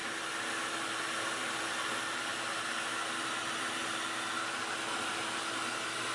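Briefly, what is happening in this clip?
Milling machine running.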